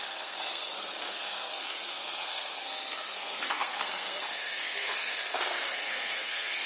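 Hydraulic power unit of a vertical PET bottle baling press running, its electric motor and pump giving a steady high-pitched hiss that grows louder about four and a half seconds in.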